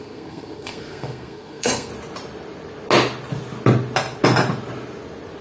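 Sharp plastic clicks and knocks from a small battery-powered LED work light (Parkside PALC 4 A1) being handled on a table while its rear battery cover is opened: about five separate clicks, roughly a second apart, starting about two seconds in.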